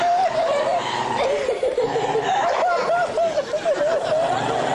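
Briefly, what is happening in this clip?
A dog growls and snarls as it bites at its own hind leg, a continuous wavering sound. Stifled snickering laughter runs alongside it.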